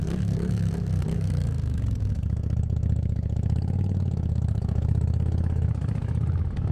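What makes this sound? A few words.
motorcycle engine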